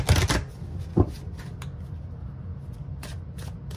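A deck of cards being shuffled by hand, with a quick burst of riffling right at the start, a single knock about a second in, then softer scattered card slides and taps.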